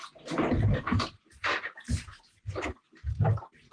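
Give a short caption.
Old radiator from a 2011 Jeep Grand Cherokee being worked up and out of the engine bay: irregular scraping, rustling and knocks as its tanks and fins rub and bump against the surrounding hoses and shroud.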